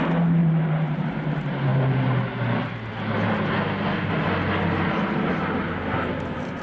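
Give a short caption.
Airbus A400M Atlas's four TP400-D6 turboprop engines and propellers droning as it passes low overhead.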